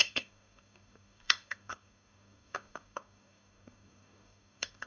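Sharp short clicks in four quick groups of three, about one and a half seconds apart, over a faint steady hum: a person clicking to rouse a sleeping dog.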